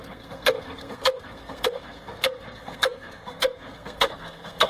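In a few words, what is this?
diesel engine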